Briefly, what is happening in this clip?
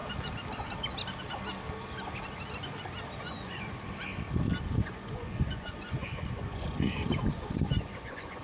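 A large mixed flock of captive ducks and geese calling over open water: honking and quacking with many short, repeated high calls.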